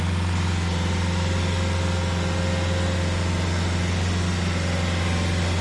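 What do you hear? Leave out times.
Rayco RG50 stump grinder's engine running steadily at a constant speed while the machine is driven slowly up to its trailer.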